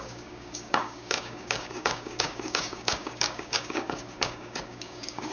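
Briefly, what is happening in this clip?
A chef's knife chopping onion and garlic on a wooden cutting board: a run of short knocks of the blade on the board.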